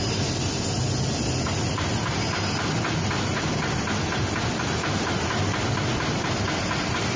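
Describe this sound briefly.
Laser tube cutting machine hissing steadily as compressed assist gas blows through its cutting nozzle onto a steel tube.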